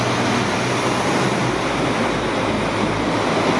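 VIAS class 615 Itino diesel railcar pulling out of a platform past the camera, a steady rushing noise of engine and running gear.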